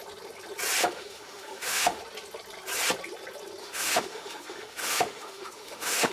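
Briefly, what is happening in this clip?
Water running steadily.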